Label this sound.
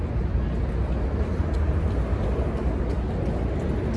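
outdoor ambience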